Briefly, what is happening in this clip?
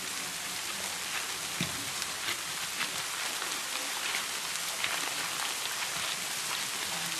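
Scissors snipping and a plastic courier mailer and its wrapping rustling and crinkling as a parcel is cut open and unpacked by hand, as scattered small clicks and crackles over a steady rain-like hiss.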